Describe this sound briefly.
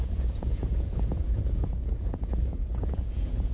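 Cabin rumble of a diesel Mahindra Thar driving on a rough dirt mountain track: a steady low drone of engine and tyres, with some wind noise.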